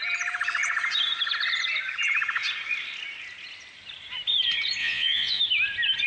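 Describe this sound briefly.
Several small birds chirping and singing at once, in quick, overlapping chirps and short whistled glides.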